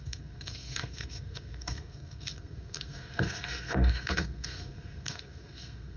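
Glossy photo prints being handled: a series of light paper rustles and clicks as the stack is shuffled and squared, with a soft tap about four seconds in as it is set down on the table.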